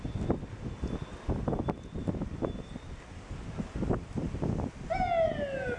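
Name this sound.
wind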